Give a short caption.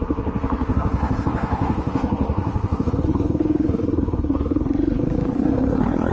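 Suzuki DRZ400SM's single-cylinder four-stroke engine, heard from on the bike.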